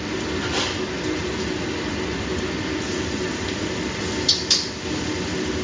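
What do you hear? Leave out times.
Stir-frying in a wok: a metal ladle and spatula clatter and scrape against the wok, with scattered sharp clinks and a few louder clanks over a steady roar from the commercial wok range.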